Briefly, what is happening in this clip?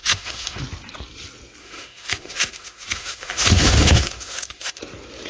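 Hand pruning shears snipping the stalks of dry taioba leaves: several short sharp clicks.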